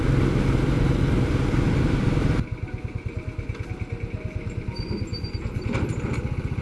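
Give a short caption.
Motorcycle engine running while riding.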